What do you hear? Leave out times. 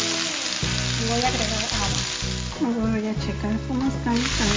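Pork, potato, carrot and onion pieces sizzling in a stainless steel pan over a gas flame. A glass lid is lifted off and the food is stirred with a spatula.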